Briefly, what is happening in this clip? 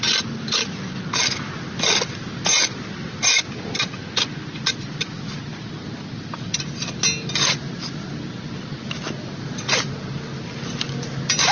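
Metal shovel blade scraping across loose soil on the floor of a raised garden bed.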